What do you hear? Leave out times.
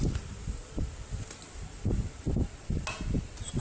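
Low, irregular thumps and knocks as a hand drill's opened gear housing is handled.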